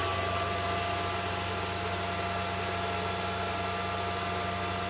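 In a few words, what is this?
cooling fan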